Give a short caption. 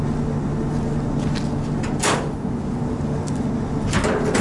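An engine running steadily at idle.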